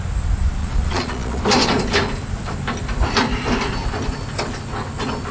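Rolling steel scaffold tower being pushed and pulled by hand on its caster wheels, its frame clanking and rattling in a string of sharp knocks over a low rolling rumble, the loudest knock about one and a half seconds in.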